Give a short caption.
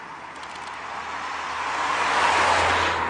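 Rally cars driving past on a paved road one after another, about five passes, each engine swelling as the car approaches and fading as it goes away.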